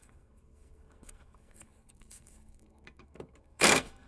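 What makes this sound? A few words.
impact driver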